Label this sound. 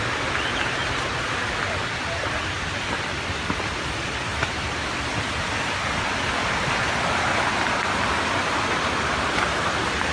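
creek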